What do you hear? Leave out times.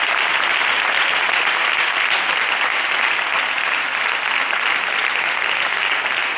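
Parliament deputies applauding together: a steady, dense clapping from a large audience.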